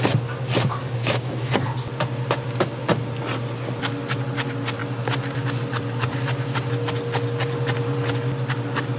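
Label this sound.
food preparation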